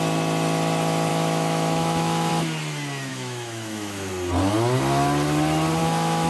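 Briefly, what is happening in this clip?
Kioritz RM311 brush cutter's 31 cc two-stroke engine revved hard several times.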